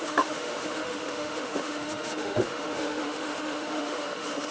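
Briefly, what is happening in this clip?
A cloth rubbing over the wood of a turned juniper vase as finish is wiped on by hand, faint and scratchy, with a few light taps, over a steady low hum.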